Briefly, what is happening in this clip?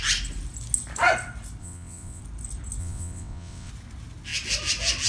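Magpie chattering.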